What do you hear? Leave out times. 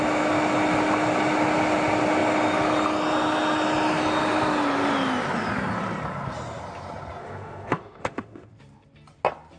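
Electric food processor motor running steadily, puréeing boiled beetroot.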